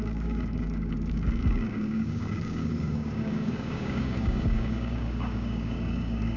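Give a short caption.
Honda Recon 250 ATV's single-cylinder four-stroke engine running steadily as the ATV rolls along a wet road, with tyre hiss on the wet pavement.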